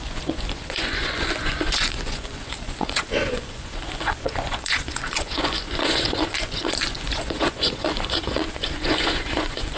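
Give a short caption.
Close-miked chewing and crunching of a meal eaten by hand: fried chicken with crispy fried crumbs, rice and raw green vegetables, with many sharp crunches throughout.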